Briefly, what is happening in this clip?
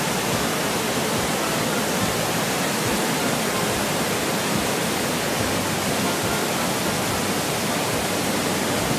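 Large waterfall pouring over rock steps close by, a steady, unbroken rush of falling and churning water.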